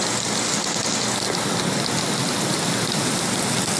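Heavy rain pouring down steadily, an even hiss with scattered ticks of individual drops.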